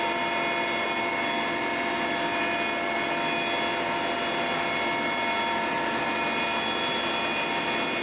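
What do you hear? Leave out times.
Aircraft engine droning steadily in flight, a constant hum with several steady tones over a rushing noise.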